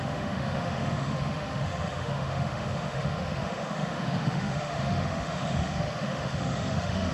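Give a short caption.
ATR 72 turboprop airliner's twin engines and propellers running as it rolls along the runway, a steady hum with a higher whine, growing steadily louder as the aircraft comes close.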